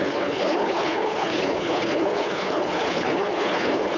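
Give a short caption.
The Honda RA300's 3.0-litre naturally aspirated V12 is started: a steady low hum from the external starter.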